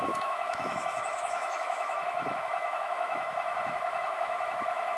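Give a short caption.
Paramount ME telescope mount's drive motors whining steadily as it slews, a set of steady tones.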